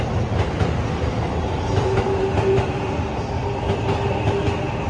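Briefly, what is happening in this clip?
JR East E531 series electric commuter train pulling out and gathering speed past the platform.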